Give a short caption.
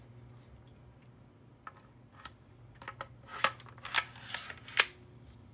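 Parts of a WE Thompson M1A1 gas blowback airsoft gun clicking and clacking as they are handled and fitted together.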